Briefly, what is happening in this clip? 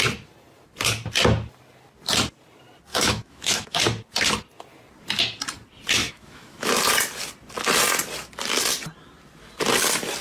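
Hands squeezing a mass of green noodle-like slime strands, a dense continuous crackling squish.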